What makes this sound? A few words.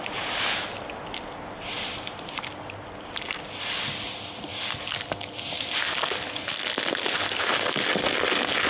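packet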